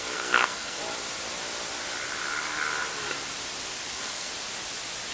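Steady hiss of an action camera's microphone, with a short, loud pitched sound about half a second in and a longer, softer pitched sound around two and a half to three and a half seconds in.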